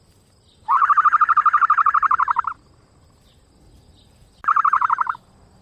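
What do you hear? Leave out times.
Ostrich calls.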